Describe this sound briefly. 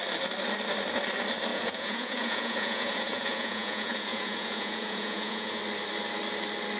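Magic Bullet personal blender running continuously, chopping apple pieces into pulp for juice.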